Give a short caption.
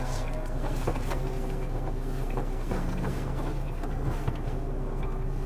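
HGV's diesel engine running at low revs, heard from inside the cab as a steady low drone, with faint scattered clicks.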